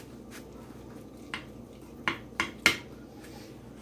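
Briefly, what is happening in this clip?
Kitchen utensils clinking and knocking against a pan and dishes while food is served: several sharp clinks.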